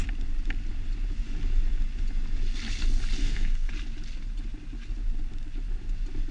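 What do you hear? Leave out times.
A Jeep driving, heard from a camera on its outside mirror: a heavy, continuous low rumble of engine and wind buffeting the microphone.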